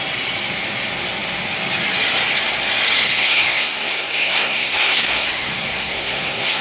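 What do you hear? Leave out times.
Water jet from a copper-tube spray nozzle hissing against the aluminium fins of a split-type aircon's evaporator coil as it is rinsed clean, swelling and fading as the jet is swept across the coil.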